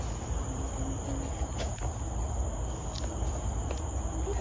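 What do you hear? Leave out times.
Insects singing in a continuous, steady high-pitched drone.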